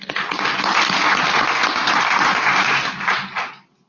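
Audience applauding: a dense patter of many hands clapping that starts at once, holds, and dies away near the end.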